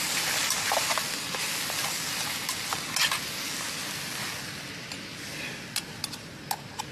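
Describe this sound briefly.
Sliced mushrooms frying in butter and oil in a pan on a gas camp stove, a steady sizzle.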